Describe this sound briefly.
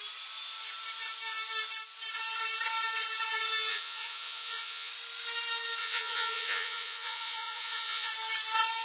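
Dremel rotary tool running at a steady high speed, a small sanding bit grinding burrs off the cut edges of a plastic enclosure. A steady motor whine sits under a scratchy grinding that swells and eases as the bit bears on the plastic.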